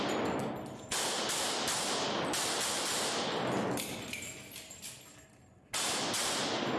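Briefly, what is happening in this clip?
Pistol fired in quick strings of shots, echoing in an indoor range.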